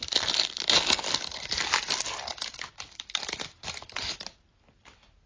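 Foil wrapper of a Panini Select basketball card pack being torn open and crinkled, crackling for about four and a half seconds before dying down to a few light ticks.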